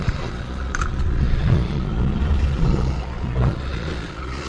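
Low, uneven rumble of wind and water around an open boat, with a few light clicks of handling about a second in and again about three and a half seconds in.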